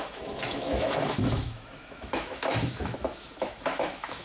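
Small knocks, clicks and rustling, scattered and uneven, from Siberian kittens clambering and scrabbling along a window sill, with one duller thump about one and a half seconds in.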